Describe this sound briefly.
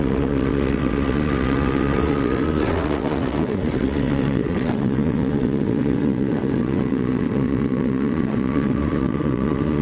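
Motorcycle engine running under way, its pitch rising and falling as the revs change.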